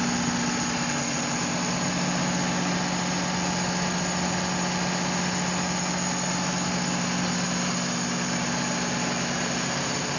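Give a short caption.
Mitsubishi S12A2 V12 turbocharged diesel engine of a Kohler 760 kW generator set running steadily: a constant hum with a high hiss over it.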